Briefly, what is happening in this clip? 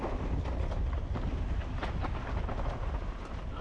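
Mountain bike rattling and knocking steadily as it rides down a rough, rocky trail strewn with dry leaves, with tyres crunching over the ground and wind rushing on the microphone.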